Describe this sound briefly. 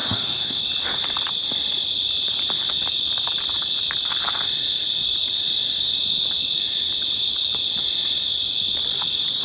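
Night chorus of crickets: a steady, unbroken high-pitched trill with a faint pulsing edge. A few short crunches of footsteps on rubble come through it.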